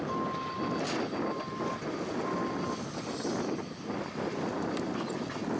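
JCB telehandler's diesel engine running under a rough, gusty-sounding noise, with the warning beeper sounding three times about a second apart in the first half, a steady high beep each time.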